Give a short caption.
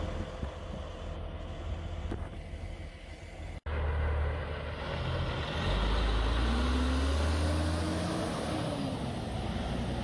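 Diesel semi-truck engine idling steadily. After a cut, a semi tractor pulls away hauling a loaded lowboy trailer, its engine revving up and dropping back as it gets under way.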